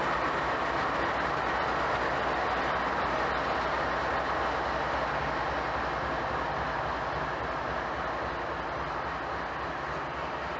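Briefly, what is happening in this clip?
Freight train rolling past at close range.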